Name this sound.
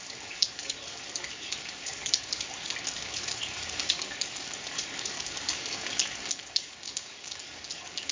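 rain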